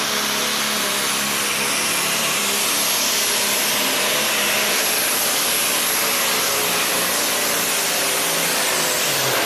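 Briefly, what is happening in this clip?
Turbocharged diesel engine of a Pro Stock pulling tractor running flat out under load, a loud, steady high drone.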